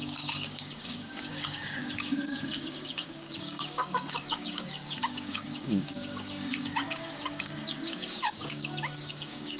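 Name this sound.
rooster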